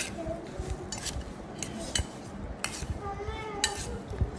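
Steel spoon stirring spiced lemon pieces for pickle in a stainless-steel bowl: soft scraping and squishing of the wet lemon pieces, with irregular sharp clinks of spoon on steel, about one or two a second, each ringing briefly.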